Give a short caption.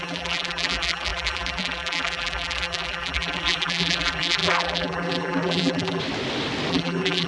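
Heavy rain starts suddenly and pours steadily in a thunderstorm.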